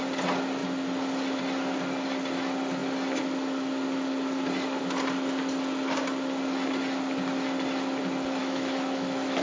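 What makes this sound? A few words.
label printer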